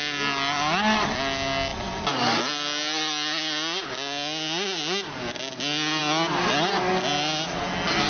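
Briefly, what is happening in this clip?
Several motocross bikes racing, their engines revving up and falling back in pitch as riders open and close the throttle and shift gears, with more than one engine heard at once.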